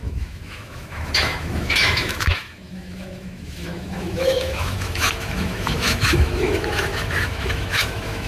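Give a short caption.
Kitchen knife tapping and scraping on a plastic cutting board as green chillies are slit lengthwise, with a handful of sharp knocks scattered through.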